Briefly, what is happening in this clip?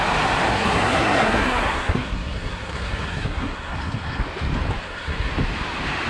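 Small ocean waves breaking and washing up the sand at the shoreline, the surf swelling louder and easing off a few times, with wind buffeting the microphone.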